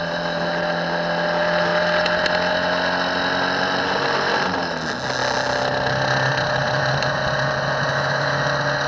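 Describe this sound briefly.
Formula 1600 single-seater race car's engine running hard at high revs, recorded onboard, with a steady rush of wind and road noise.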